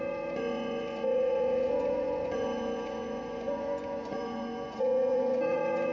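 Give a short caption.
Moathe grandfather clock chiming: the movement's hammers strike the hanging chime rods one after another, each rod ringing on and slowly fading. The notes come at different pitches in a slow, uneven run.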